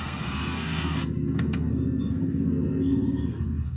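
A low, steady machine-like hum in the room, with a faint hiss that stops about a second in and two short clicks about one and a half seconds in.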